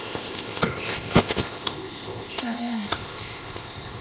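Chicken pieces sizzling as they fry in oil in a pan, stirred with a utensil that scrapes and knocks against the pan a few times, sharpest about one and a half seconds in.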